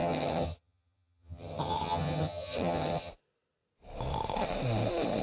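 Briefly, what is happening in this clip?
A man snoring.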